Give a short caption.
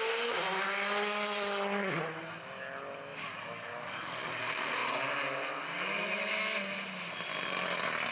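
Rally cars at full throttle on a stage, several passes one after another. Each engine revs up in repeated rising climbs through the gears, broken by sudden drops and short cracks at the shifts.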